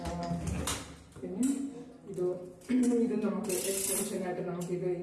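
A woman talking, with clicks and rattles of plastic and metal as the hose and wand of a Philips canister vacuum cleaner are handled and fitted together.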